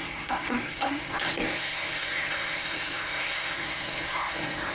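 Vegetable curry sizzling in a metal pot on a gas stove as a steel spoon stirs it, with a few sharp clicks of the spoon against the pot in the first second and a half, then a steady sizzle.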